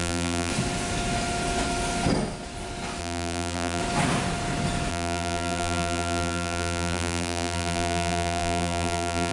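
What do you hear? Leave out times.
Injection molding machine running: a steady mechanical hum and noise with a high whine.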